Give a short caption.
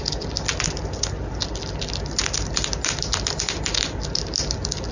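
Siberian chipmunk crunching dried vegetable chips: quick, irregular runs of small crisp crackles.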